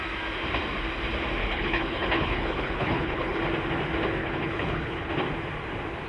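Electric passenger train running away onto a steel truss bridge: a steady wheel-and-rail rumble with a faint motor hum, a few sharp clacks of wheels over rail joints, slowly fading as it recedes.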